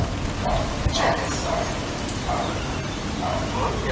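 A low thump just after the start, then a few light clicks of metal grill tongs handling meat over a plate and bowl.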